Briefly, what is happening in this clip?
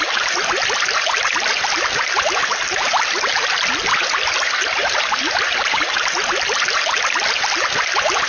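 Steady bubbling and trickling of aquarium water, a dense even patter of small splashes with no change throughout.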